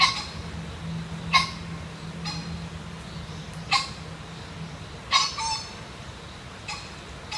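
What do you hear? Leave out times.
Green pheasant giving short, sharp calls, a dozen or more at irregular intervals, some in quick pairs.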